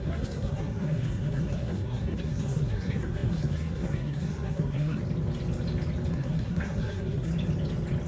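Aquarium water circulation: steady trickling with small scattered drips and splashes, over a low steady hum.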